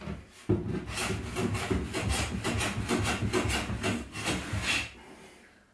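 Hand plane shaving the edge of a wooden cabinet door in a quick run of short scraping strokes, starting about a second in and stopping about five seconds in.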